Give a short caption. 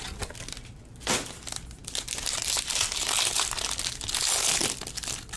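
Trading card packaging being handled and opened: foil and plastic wrappers crinkling and tearing, with scattered sharp clicks and taps.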